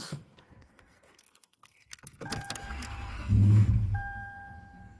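Lexus LS on a jump starter: keys rattle in the ignition and a steady warning chime sounds. About three and a half seconds in, the starter gives one short, heavy crank that fades out without the engine catching, and the chime carries on afterwards.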